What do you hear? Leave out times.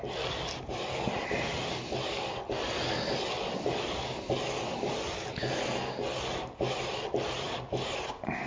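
Flat back of a new steel wood chisel rubbed back and forth on 200-grit sandpaper to flatten it.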